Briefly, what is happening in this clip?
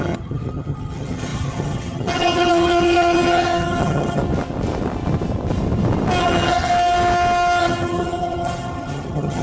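Ships' horns sounding in a departure salute.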